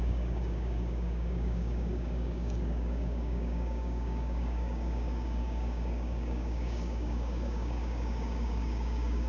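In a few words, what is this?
machinery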